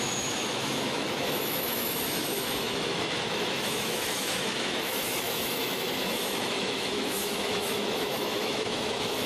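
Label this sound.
subway train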